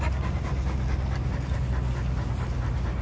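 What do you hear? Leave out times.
Dogs panting as they play, with light scuffing ticks over a steady low rumble.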